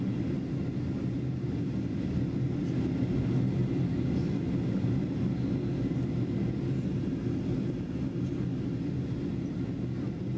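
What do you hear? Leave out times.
Steady cabin drone of a Boeing 737 in flight, heard from inside the cabin: a low, even hum of engine and airflow noise.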